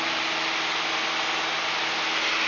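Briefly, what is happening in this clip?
Piper Warrior's four-cylinder Lycoming engine and propeller droning steadily in cruise, heard inside the cockpit, with a steady hum under an even rush of noise.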